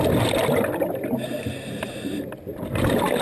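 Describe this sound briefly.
Scuba diver breathing underwater.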